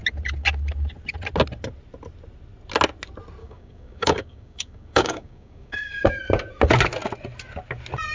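Irregular sharp clicks and clacks of hand tools and plastic: a screwdriver and pliers working the hose clamps on the air intake, and the plastic air intake duct knocking as it is worked loose. The loudest knocks come about six to seven seconds in.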